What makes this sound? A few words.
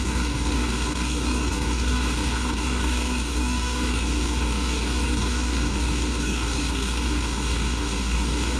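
car engine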